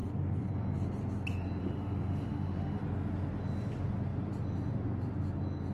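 Steady low hum with a constant hiss, and faint short squeaks of a marker writing on a whiteboard.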